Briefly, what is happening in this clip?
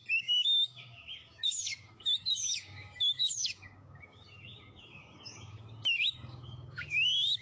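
Oriental magpie-robin (kacer) singing loudly and continuously: quick, varied phrases of whistled glides and short sharp notes, separated by brief pauses.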